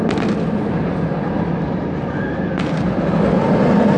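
Steel inverted roller coaster train rumbling along its track, growing louder near the end. Two sharp cracks cut through, one just after the start and one about three seconds in.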